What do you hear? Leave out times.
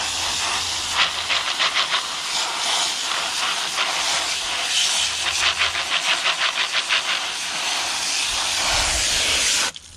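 Garden-hose spray nozzle on its flat setting, hissing steadily as it sprays water over lead air-rifle slugs in a plastic colander to rinse swaging chips off them.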